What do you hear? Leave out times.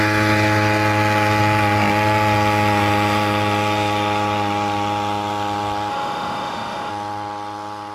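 Small GX35-clone four-stroke outboard motor (Aqua Bug) running at a steady speed, pushing a canoe. Its buzzing drone fades steadily as the boat moves away.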